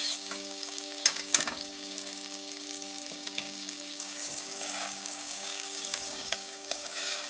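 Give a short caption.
Pork chops sizzling in hot butter and oil in a frying pan, with a metal spoon repeatedly clinking and scraping against the pan as the fat is spooned over them.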